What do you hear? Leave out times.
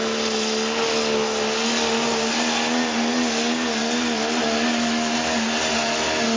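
Turbocharged diesel pickup engines running flat out under heavy load while pulling a sled, with a high turbo whistle over the engine note.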